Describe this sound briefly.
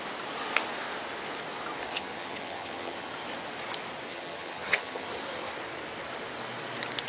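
Steady rain falling: a soft, even hiss with scattered sharp ticks of drops striking nearby surfaces.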